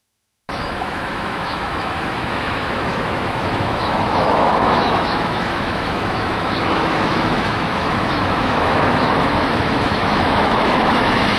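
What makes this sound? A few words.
ambient noise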